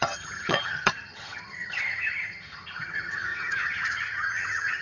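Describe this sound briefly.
Birds chirping steadily in the background after a short opening hiss from the pot boiling over the fire, with scattered sharp clicks and knocks as garlic cloves are peeled and broken beside a cleaver on a wooden chopping board.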